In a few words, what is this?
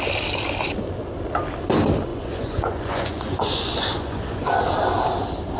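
pouring liquid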